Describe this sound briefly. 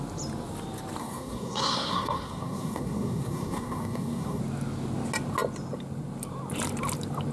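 A knife cutting raw chicken on a cutting board: scattered sharp knocks of the blade on the board.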